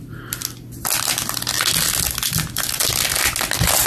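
Shiny plastic wrapper of a Bowman Chrome trading-card pack crinkling and being torn open by hand, a dense run of crackles starting about a second in.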